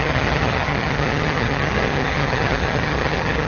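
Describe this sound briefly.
Small engine-driven generator on a food truck running steadily, a constant hum with a few held tones.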